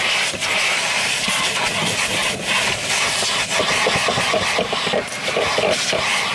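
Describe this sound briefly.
Vacuum cleaner running steadily with a loud, even hiss as its hose nozzle sucks dirt and debris off a car's floor carpet, the tone dipping briefly a few times.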